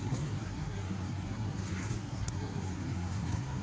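Steady low motor rumble, like an engine running at a distance, with a few faint high clicks.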